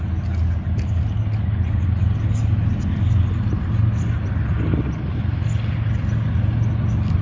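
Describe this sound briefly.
BNSF diesel-electric freight locomotives working under throttle as a Q train pulls away: a steady, low engine drone.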